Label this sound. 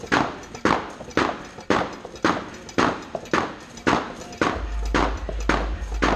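battle rope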